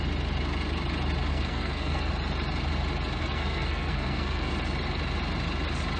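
Sailing yacht's engine running steadily as the boat motors along, a constant low drone with a fine, even pulse.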